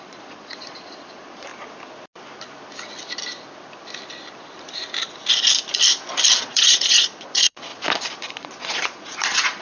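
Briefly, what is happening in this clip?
Hard plastic parts of a small snap-together toy train being handled and fitted together: scattered sharp clicks and light scrapes.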